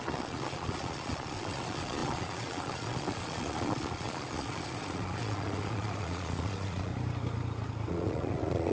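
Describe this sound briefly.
Engine of the vehicle carrying the camera running steadily on the move, with wind and road noise.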